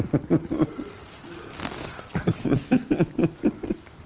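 A man laughing in short, quick bursts, twice.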